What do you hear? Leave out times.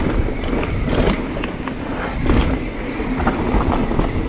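Mountain bike rolling downhill over dirt and exposed rock: steady tyre noise on the loose surface with frequent knocks and rattles from the bike over the rough ground.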